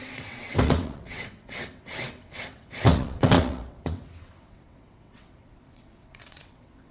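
Cordless drill-driver driving small screws into a plastic plasterboard wall anchor. It runs steadily for about a second, then gives a run of loud short bursts over the next three seconds as the screws are driven home. After that it falls quiet.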